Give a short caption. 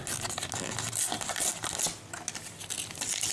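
A Panini sticker packet being torn open by hand.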